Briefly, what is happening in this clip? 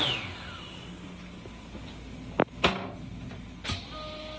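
LIRR M7 railcar toilet flushing.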